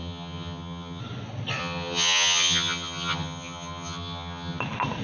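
Water poured in a thin stream from a small cup into a steel bowl of sugar, the start of the syrup. It splashes loudly about one and a half seconds in and trails off over a second or so, followed by two sharp ticks about four and a half seconds in.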